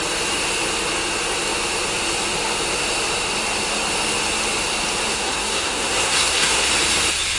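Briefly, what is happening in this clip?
Steam hissing steadily from rebuilt Bulleid Battle of Britain Pacific 34053 as it stands at the platform.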